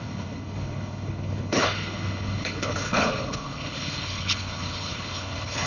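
A metal lid clanks sharply once against the rim of a karai as it is lifted, followed by a few lighter metal clinks. Crab masala curry sizzles steadily in the pan, a little louder once the lid is off.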